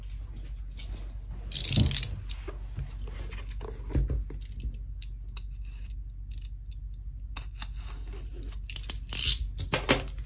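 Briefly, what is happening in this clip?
Clear plastic shrink wrap being torn and peeled off a hardcover notebook: irregular bursts of crinkling, crackling plastic and sharp snaps.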